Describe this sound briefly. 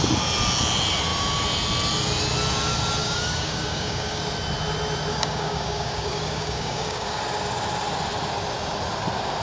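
E-flite UMX Yak 54 micro RC plane's electric motor and propeller whining overhead.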